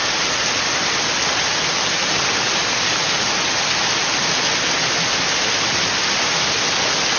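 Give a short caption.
Small mesothermal spring waterfall: many thin streams of water spilling down a mossy rock face and splashing into a shallow pool, a steady hiss of falling and splashing water.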